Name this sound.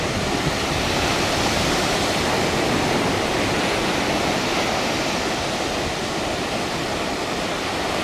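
ocean surf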